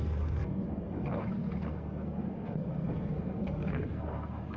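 Ambient sound on a kayak at sea: a steady low wind rumble on the microphone with water against the hull, and a few faint knocks.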